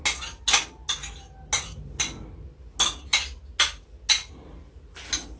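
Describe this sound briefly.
Spoon tapping and scraping against a small bowl as thick yogurt is knocked out of it into a larger bowl.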